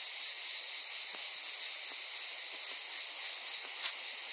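A steady, loud, high-pitched hiss that holds evenly throughout with no breaks.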